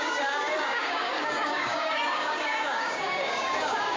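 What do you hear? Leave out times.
Many children's voices chattering at once, overlapping without pause.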